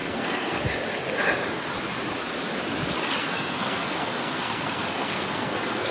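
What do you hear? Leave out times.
Waterfall rushing: a steady, even sound of falling water.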